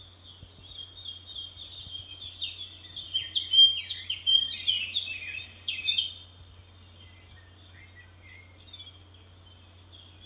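Birds singing, a rapid string of short chirping notes that is thickest in the middle and thins out towards the end, over a steady low hum.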